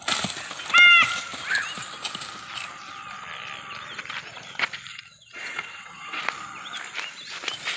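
Holstein Friesian cow trotting and then walking over dry, stubbly field ground: scattered light hoof knocks and rustling. A short high-pitched call about a second in is the loudest sound.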